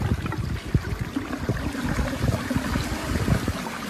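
A boat moving on a calm river: water noise along the boat, with irregular low rumbling from wind on the microphone.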